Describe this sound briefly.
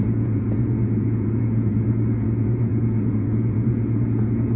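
A steady low hum that runs unchanged.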